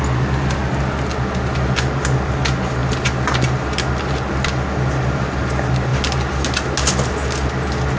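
Irregular clicks and small scrapes of cat litter granules as a cat rolls and paws in a litter box, with a few quick clusters of clicks, over a steady low hum.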